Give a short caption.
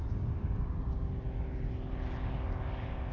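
Cirrus SR22T's turbocharged six-cylinder engine and propeller droning at low power on final approach, over a steady low rumble. Its pitch sinks slowly as the plane comes in close.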